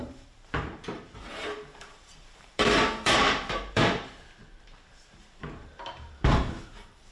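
A metal roasting pan handled at a kitchen sink and counter: light knocks, then loud scraping and clattering against the sink for about a second, and a single solid thump as it is set down near the end.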